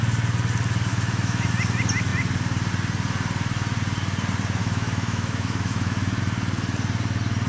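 Steady low drone of a small engine running in the distance, with a few quick high chirps about one and a half seconds in.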